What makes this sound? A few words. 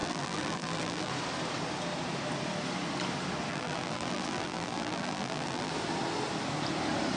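traffic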